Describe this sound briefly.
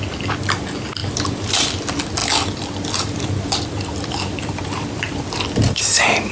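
A person chewing a crunchy hard-shell taco close to the microphone, with sharp crunches over a low steady hum.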